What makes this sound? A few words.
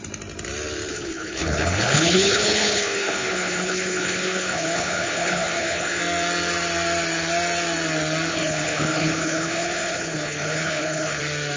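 chainsaw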